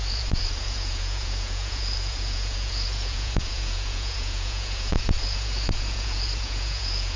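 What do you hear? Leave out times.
Insects trilling steadily in a high, slightly pulsing chorus over a hiss and a low hum. About six sharp, brief clicks break in at irregular moments, louder than the chorus.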